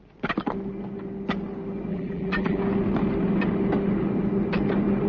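A machine's engine running steadily with a low hum, and sharp clanks about once a second.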